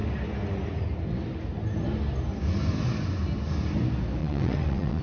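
Rally car engine running close by with a low, steady rumble, growing a little louder about halfway through.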